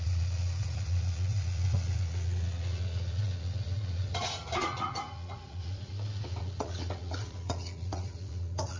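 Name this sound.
frying pan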